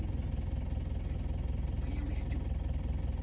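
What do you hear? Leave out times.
Vehicle engine running steadily, a constant low drone.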